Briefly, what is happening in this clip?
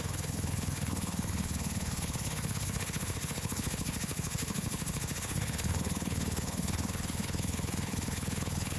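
Lego single-cylinder vacuum engine running fast on suction from a vacuum cleaner hose: a rapid, even clatter over the vacuum cleaner's steady drone.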